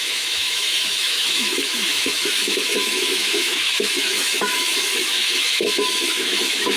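Onions sizzling and bubbling in a little water, without oil, in an aluminium pot over a wood fire, with a steady hiss. From about one and a half seconds in, a wooden spoon stirs and scrapes the pot, giving many short knocks, some with a brief metallic ring.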